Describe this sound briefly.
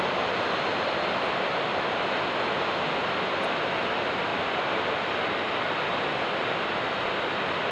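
Jet airliner engines running.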